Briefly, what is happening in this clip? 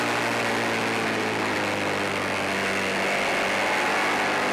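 Manx Norton single-cylinder racing engine at full race revs, the pitch climbing steeply again and again and breaking off as it is shifted and slowed for corners, over a constant rush of wind and road noise.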